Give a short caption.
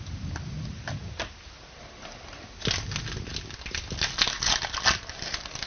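Foil wrapper of a Panini Prizm football card pack being torn open by hand.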